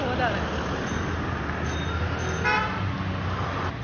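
Road traffic with a steady low rumble, and a short vehicle horn toot about two and a half seconds in.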